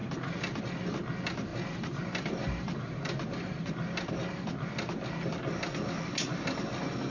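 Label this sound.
inkjet printer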